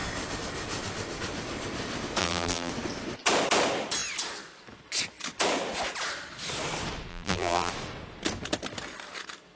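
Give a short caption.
A train's steady running rumble.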